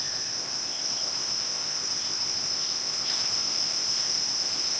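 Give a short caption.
Insect chorus, crickets, making a steady high-pitched continuous trill.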